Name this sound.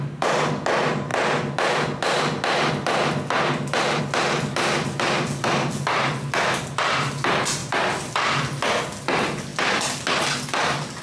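hammer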